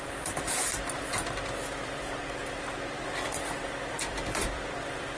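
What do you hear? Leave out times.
Paper trimmer and cardstock being handled.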